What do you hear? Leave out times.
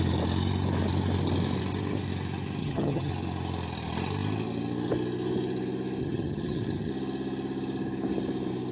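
Older Toyota pickup's engine running as the truck pulls past and drives away.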